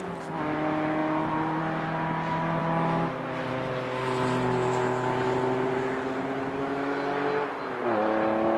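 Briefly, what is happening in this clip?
Race car engines pulling hard at high revs as the cars climb, with several gear changes heard as sudden drops in pitch.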